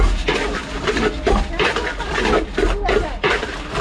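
Metal spoon scraping and clinking against a large stainless steel bowl in quick, irregular strokes as puffed rice is tossed and mixed for jhal muri.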